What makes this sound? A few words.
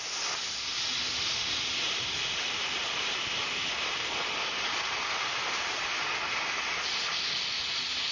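rocket motor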